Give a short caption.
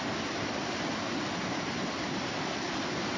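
Mountain creek rushing over small rock cascades, a steady, even rush of water.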